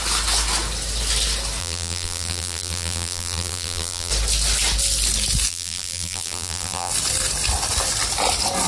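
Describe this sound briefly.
Water spraying from a garden hose onto potted plants and paving: a steady spray and splash.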